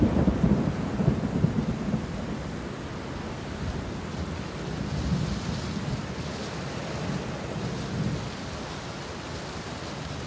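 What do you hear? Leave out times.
Heavy rain pouring steadily, with rolls of thunder.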